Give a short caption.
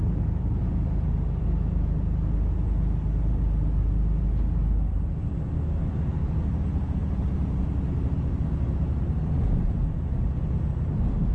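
Tractor-trailer's diesel engine and road noise while driving, a steady low drone.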